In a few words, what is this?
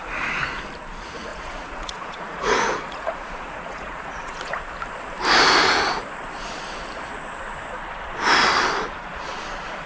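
water splashing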